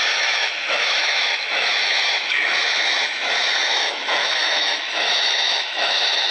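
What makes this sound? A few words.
model locomotive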